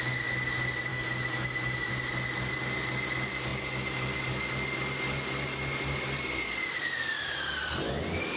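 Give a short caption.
Cummins QSM11 inline-six diesel engine running steadily at a fast speed, with a high whine over the engine note.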